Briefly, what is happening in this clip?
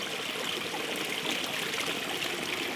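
Tap water pouring steadily into a full metal basin and splashing over its rim onto concrete.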